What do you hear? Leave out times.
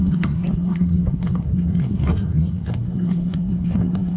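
Steady low motor hum on a small boat, with irregular splashes and drips of water as a fish is lifted in a landing net.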